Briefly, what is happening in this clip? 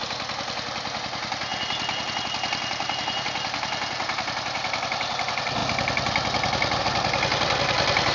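Two-wheel power tiller's single-cylinder diesel engine running steadily under load as it puddles a flooded rice paddy.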